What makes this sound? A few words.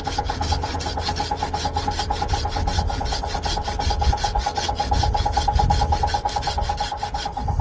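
rasping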